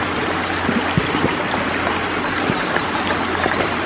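Shallow stony river running over rocks, a steady rush of water, with a few faint high chirps about half a second in.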